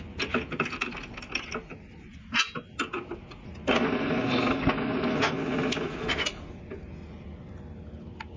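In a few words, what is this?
drill press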